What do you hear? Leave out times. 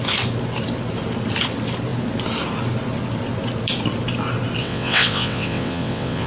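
A person eating seafood boil with their hands.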